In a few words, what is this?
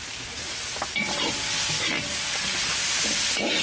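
frying food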